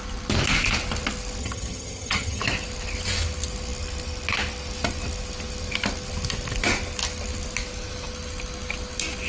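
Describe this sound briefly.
Scattered plastic clicks and knocks from handling small battery-powered mini fans: parts snapping and the battery compartment of a handheld fan being worked.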